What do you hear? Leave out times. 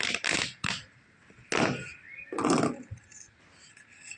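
Plastic pop tubes, corrugated stretch tubes, being pulled out and pushed back together, giving a string of short popping, ratcheting rasps.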